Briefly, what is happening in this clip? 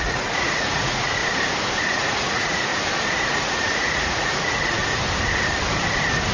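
A cricket chirps in a steady, rapid pulse throughout, over a soft even hiss. Low rumbles of breeze on the microphone come and go in a few gusts, the strongest late on.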